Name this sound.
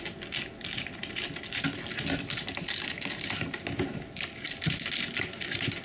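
screw fastening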